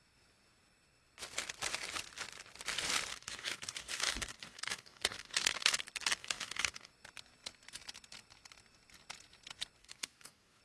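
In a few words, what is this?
pouring water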